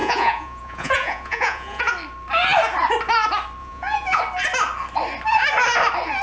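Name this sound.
baby laughter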